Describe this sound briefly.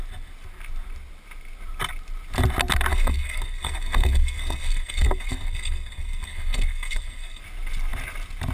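Downhill mountain bike rattling and knocking over dirt, rocks and roots at speed, heard from a helmet-mounted camera: a constant low rumble with many sharp knocks from hits.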